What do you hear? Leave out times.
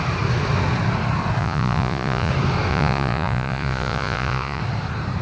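Street traffic: vehicle engines running close by.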